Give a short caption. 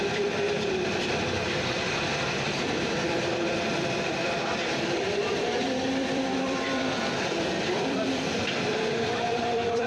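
Steady roar of a street-stall wok burner under a large wok of nasi goreng frying and sizzling as it is stirred with a metal spatula.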